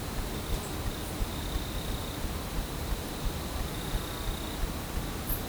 Soundscapes > Nature
2025 09 09 14h50 Combe de poisot H2n Surround mode Q9
Subject : Recording the Combe De Poisot between Gergueil and Poisot. Facing south. Mic a little to the north from the road at the very bottom of the comb. Date YMD : 2025 September 09 14h50 Location : Gergueil 21410 Bourgogne-Franche-Comté Côte-d'Or France. GPS = 47.24703555810057, 4.828994422113224 Hardware : Zoom H2n set in 2 channel surround mode. Held up in a tree using a Smallrig magic arm. Weather : 80% cloudy. 18°c day. A bit of wind. Processing : Trimmed and normalised in Audacity. Removed some wind via a HPF at wind moments.